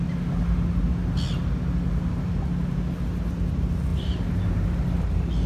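A steady engine drone: a constant hum over a low rumble, with two faint ticks about a second in and near the end.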